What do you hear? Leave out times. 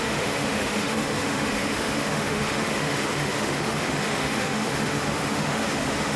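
Turboprop engines of a C-130-type transport aircraft running on the ground in a steady, loud drone.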